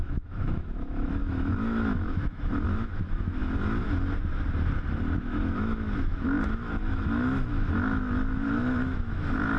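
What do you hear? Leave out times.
KTM off-road motorcycle engine running under load, its revs rising and falling again and again as the bike is ridden over rough ground, with scattered knocks and rattles from the bumps.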